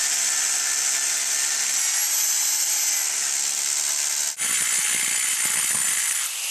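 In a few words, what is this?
power tools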